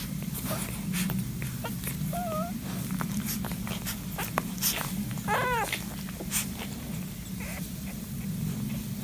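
Newborn Labrador Retriever puppies squeaking in their sleep: a brief wavering squeak about two seconds in, a quick run of several squeaks near the middle, and a faint squeak near the end, with soft scattered clicks over a steady low hum.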